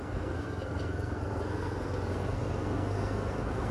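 Engine hum and road noise of the vehicle carrying the camera as it drives along a city street. It swells in the first second and then holds steady.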